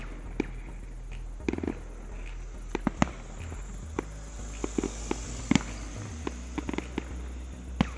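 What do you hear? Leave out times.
Fireworks display: shells bursting in an irregular string of sharp bangs, sometimes several close together, over a steady low hum.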